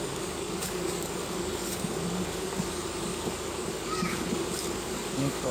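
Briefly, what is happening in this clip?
Western honey bee colony buzzing in an open hive box, a steady hum from the mass of bees on the exposed frames.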